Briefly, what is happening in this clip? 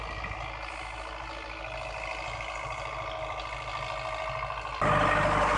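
Belarus 510 tractor's diesel engine running steadily under load while pulling a disc harrow through tilled soil.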